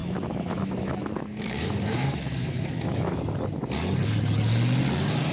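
Engine of an older Nissan Patrol 4x4 revving hard as it claws up a soft sand dune, its wheels spinning in the sand. The revs climb from about four seconds in, and the engine gets louder with a hissing rush over it.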